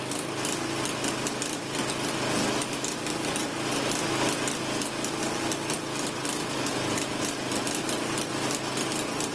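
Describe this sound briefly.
A motorcycle engine running steadily, driving the blade of a homemade band sawmill through a log.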